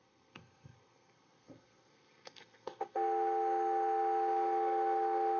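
Telephone dial tone, a steady hum of several pitches, coming on about two and a half seconds in through an amplified pickup on the receiver of an AE candlestick rotary-dial telephone. Before it come a few light clicks as the receiver is taken off its hook.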